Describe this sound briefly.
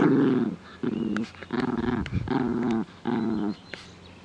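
Chihuahua growling in play while tugging and wrestling with a blanket: a long run of rough, pitched growls broken by short pauses, with sharp clicks now and then.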